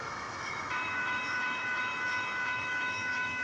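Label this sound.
crossing bell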